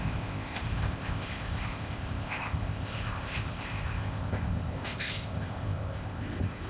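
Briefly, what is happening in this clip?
Steady low mechanical hum.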